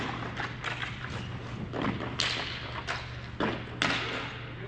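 A series of irregular thuds and knocks, about eight in the stretch, over a steady low hum.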